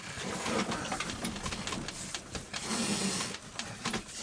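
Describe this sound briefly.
Deck sounds on a sailing yacht as a sheet is worked and made fast during a tack: irregular clicking and rattling of lines and winch.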